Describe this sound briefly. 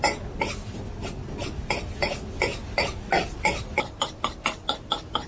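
Kitchen knife blade cutting away overhanging phyllo dough around the rim of a round metal baklava tray, clicking against the tray's metal edge.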